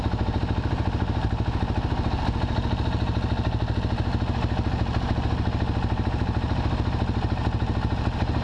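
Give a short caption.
KTM 690 Duke single-cylinder engine through an Akrapovic slip-on exhaust, pulling at low speed in two short spells of rising revs.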